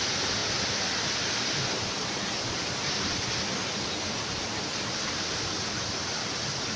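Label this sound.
waterfall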